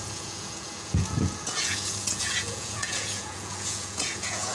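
Fried potato sticks sizzling in hot oil and spices in a pan as they are tipped in and stirred, with a spatula scraping through them in repeated strokes. A low knock about a second in.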